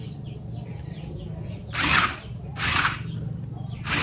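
Toy RC stunt car running in three short bursts of about half a second each, from about two seconds in, as its motors drive the wheels round on a woven plastic mat. Birds chirp faintly in the background.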